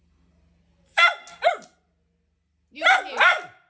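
Small long-haired dog barking: two high-pitched double barks, the first about a second in and the second about three seconds in.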